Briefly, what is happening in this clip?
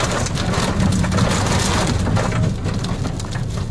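Steady heavy rain and wind beating on a vehicle during a tornado-producing thunderstorm.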